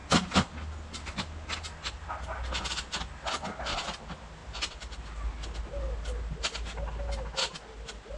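Scattered sharp knocks and taps of timber being handled on a wooden shed frame. A pigeon starts cooing over them about two-thirds of the way in.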